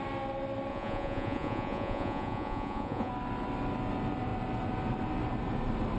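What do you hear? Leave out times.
Scion FR-S's flat-four engine heard inside the race car's cabin, accelerating hard through the gears. The pitch climbs.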